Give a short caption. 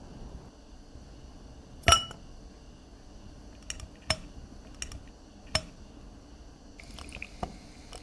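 Ice balls knocking against a drinking glass as they are set in with metal tongs.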